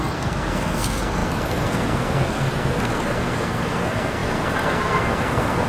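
Steady city street traffic: cars and buses running and idling, an even noise with no single event standing out. A deep low rumble is heavier at first and eases about a second in.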